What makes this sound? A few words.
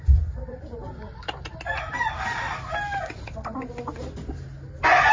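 chicken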